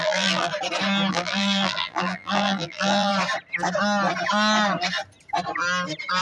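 Domestic geese honking in a steady run of repeated calls, two to three a second, with one short break a little past the middle.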